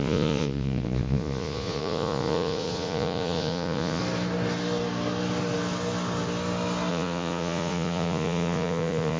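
Mud bog truck's engine revving up about one and a half seconds in, then held at steady high revs as the truck runs through the mud pit.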